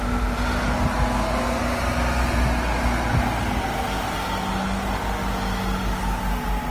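City bus pulling away from a stop and driving off: a steady engine drone with a faint whine over it.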